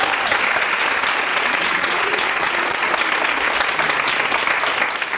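Audience applauding steadily, fading away and cutting off to silence near the end.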